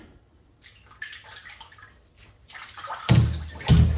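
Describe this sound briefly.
Water splashing and sloshing in irregular bursts as fish are rinsed and handled in a basin, with a few sharp knocks.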